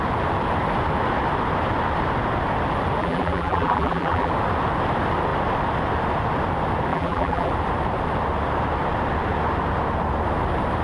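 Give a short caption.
Cessna 172's four-cylinder piston engine and propeller droning in level cruise flight, mixed with rushing airflow, a loud steady noise that does not change.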